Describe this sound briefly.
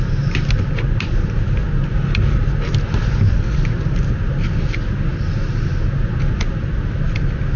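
Scattered small clicks and taps of plastic and metal parts as a Makita DDF485 cordless drill's chuck, gearbox and motor assembly is handled and fitted together, over a steady low hum.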